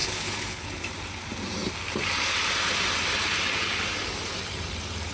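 Chicken and celery sizzling and bubbling in sauce in a black steel wok over a gas burner, with a steady low rumble beneath. One sharp metal knock a little over one and a half seconds in, after which the sizzle grows louder for a second or two.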